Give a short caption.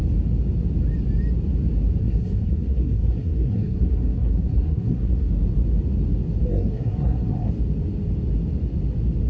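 Airliner cabin noise on descent: the steady, loud rumble of the jet engines and rushing airflow heard from a window seat.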